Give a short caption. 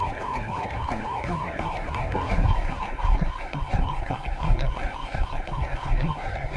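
Police vehicle siren in fast yelp mode.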